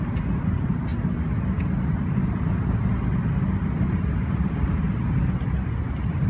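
Steady low rumble of motor traffic with an engine hum in it, with a few faint ticks over the top.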